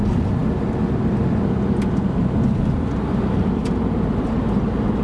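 Steady low rumble of a car on the move, heard from inside the cabin: engine and road noise, with two faint ticks partway through.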